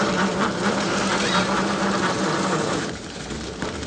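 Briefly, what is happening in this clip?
Whine of an RC crawler's Hobbywing AXE brushless motor and geared drivetrain under changing throttle, getting louder and dropping away several times as the truck crawls, stops and pulls off again.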